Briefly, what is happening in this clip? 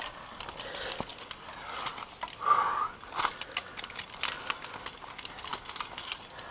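Metal climbing gear on a harness rack clinking and clicking, with hands and shoes scuffing on rock, in a scatter of short irregular clicks.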